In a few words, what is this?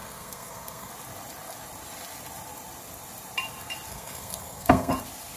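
frying egg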